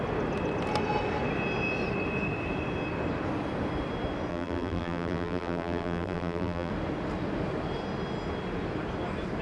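Long intermodal freight train's cars rolling along the curve: a steady rumble of steel wheels on rail that slowly fades as the train moves away, with a thin high tone over it for a couple of seconds near the start.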